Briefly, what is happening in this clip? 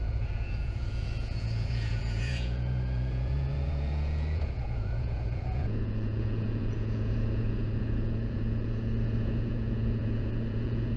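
Kawasaki Versys 1000 SE's inline-four engine under way with heavy wind rush.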